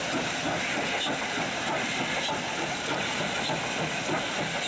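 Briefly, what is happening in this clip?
South African Railways Class 19D steam locomotive hissing with escaping steam.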